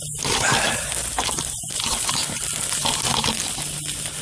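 Small wood fire under a grill grate of venison tenderloin, giving irregular crackling and sizzling.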